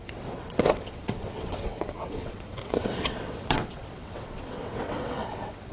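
Scattered light clicks, taps and rustles of gloved hands picking up and handling a cut strip of rubber flange and the tools beside it.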